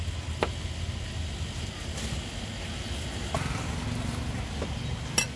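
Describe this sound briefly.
Street-side ambience at a food stall.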